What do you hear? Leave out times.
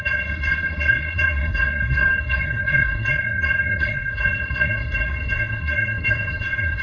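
Railway level crossing warning bell ringing steadily without a break, a bright, high-pitched ring, over a low rumble.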